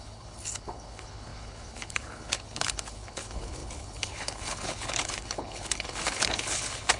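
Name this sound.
paper map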